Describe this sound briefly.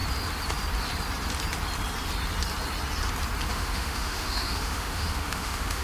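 Steady rainfall with a dense patter of drops over a low rumble, and a high chirping that comes and goes.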